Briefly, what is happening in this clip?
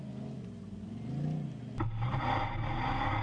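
Formula offroad (torfæra) buggy's engine revving hard and dropping again and again as the driver works the throttle up a steep dirt climb.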